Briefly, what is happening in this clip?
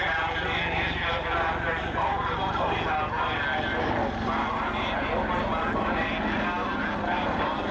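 AH-64D Apache attack helicopter flying a display, the steady sound of its rotor and twin turboshaft engines, whose pitch sways as it banks and turns.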